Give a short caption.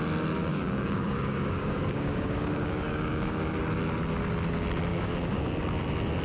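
Honda CBR125R's single-cylinder four-stroke engine running hard at high revs, rising and falling in pitch, under a steady rush of wind on the microphone.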